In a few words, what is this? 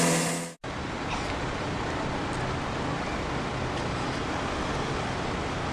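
car engine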